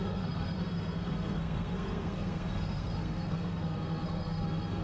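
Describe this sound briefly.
Helicopter in flight: loud, steady rotor and turbine noise, a deep drone with a thin high whine over it.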